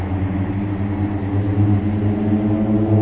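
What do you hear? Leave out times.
Aerobatic display aircraft flying in formation.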